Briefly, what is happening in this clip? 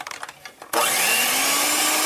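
Electric hand mixer with a whisk attachment beating egg whites in a plastic bowl: a few clicks and knocks.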